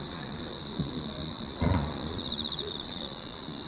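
Crickets trilling steadily in high, pulsing chirrs, with one dull, distant firework boom about two seconds in and a fainter thump about a second in.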